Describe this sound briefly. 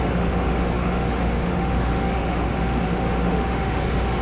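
R143 subway train standing in the station with doors open: a steady low hum of its ventilation and auxiliary equipment, with a faint steady whine.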